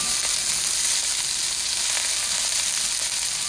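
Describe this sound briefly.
Diced carrots and red onions sizzling steadily in a cast iron wok on high heat, with a slotted spatula now and then stirring them. The dry, hot sizzle is the sign of a proper stir-fry, with nothing wet cooling the pan.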